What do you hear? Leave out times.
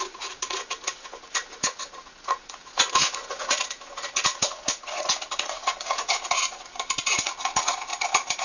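A thin clear plastic water bottle being cut and handled with scissors: crackling, crinkling plastic and sharp snips.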